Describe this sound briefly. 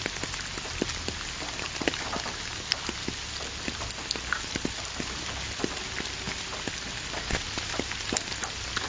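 Steady rain falling on a wet, leaf-strewn asphalt road.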